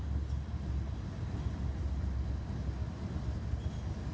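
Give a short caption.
BNSF freight train running alongside, a steady low rumble mixed with the pacing car's road noise.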